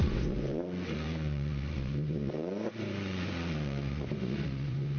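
Lotus Elise S3's Toyota 1.6-litre four-cylinder engine, just started, revved twice through its sports exhaust: the pitch rises and falls each time, with a sharp drop about two and a half seconds in, then settles back to a steady idle near the end.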